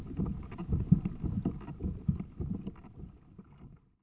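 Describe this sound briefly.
Choppy water slapping and knocking against a kayak hull in irregular low thumps, with wind on the microphone and a few sharp knocks.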